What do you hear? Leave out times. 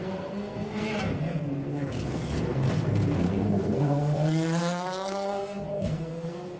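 Rally car engine revving hard, its pitch rising again and again through the gears.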